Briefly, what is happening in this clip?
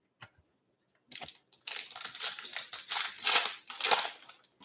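A baseball card pack's sealed wrapper being torn open and crinkled by hand.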